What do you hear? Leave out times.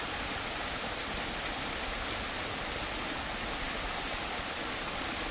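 Steady rush of a mountain waterfall spilling over rock.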